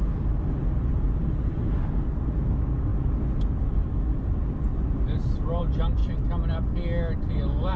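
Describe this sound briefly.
Car driving at road speed, heard from inside the cabin: a steady low rumble of tyres on the road and engine that does not change.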